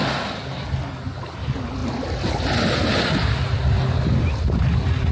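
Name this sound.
waves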